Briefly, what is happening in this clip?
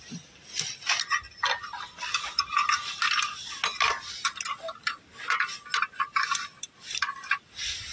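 Irregular metal clicks and light rattles from a portable folding butane camping stove being handled, its hinged pot-support arms swung out and snapped into place.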